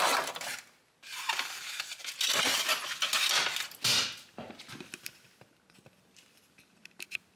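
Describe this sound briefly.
Eggs being handled and moved from a cardboard egg flat into a styrofoam egg carton: irregular rustling, scraping and light knocks of shells against the cartons.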